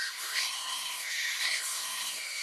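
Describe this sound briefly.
Power drill driving a wood screw through a clear acrylic plate into a wooden block.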